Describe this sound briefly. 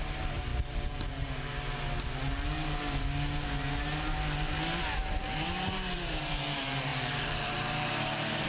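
Chainsaws running, their engine pitch rising and falling over and over as they are revved while cutting up fallen trees.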